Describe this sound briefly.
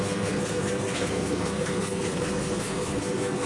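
Maytag commercial top-load washer running in its rinse stage: a steady rush of water with a motor hum.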